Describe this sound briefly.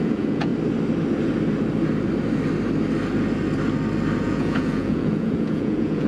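JCB 3DX backhoe loader's diesel engine running steadily under load as the backhoe arm digs soil, a constant drone.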